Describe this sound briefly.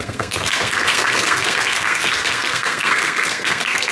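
Audience applauding.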